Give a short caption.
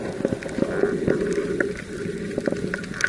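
Underwater sound on a camera recording.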